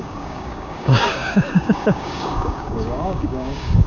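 A man laughing in four or five short bursts about a second in, followed by faint, indistinct talk.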